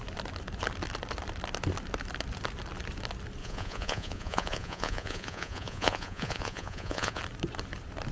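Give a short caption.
Steady rain, with a dense, crackling patter of drops striking a close surface over a low rumble.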